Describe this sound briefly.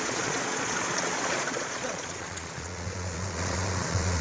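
River water rushing steadily over rocks in small rapids.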